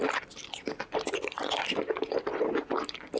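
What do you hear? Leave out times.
Close-miked ASMR eating of sauce-coated enoki mushrooms.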